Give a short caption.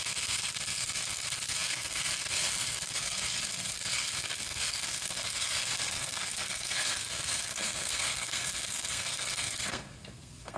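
Stick-welding arc of a 7018 electrode being dragged up a vertical plate, giving a steady crackling hiss.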